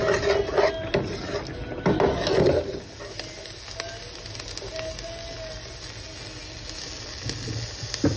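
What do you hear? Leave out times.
Mushrooms and onions sizzling in a frying pan while a wooden spatula stirs and scrapes them against the pan.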